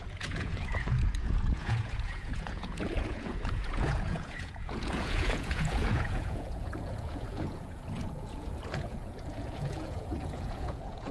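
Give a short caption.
Wind buffeting the microphone and water slapping against a small boat's hull, with scattered sharp clicks and knocks while a spinning reel is cranked to bring in a hooked fish.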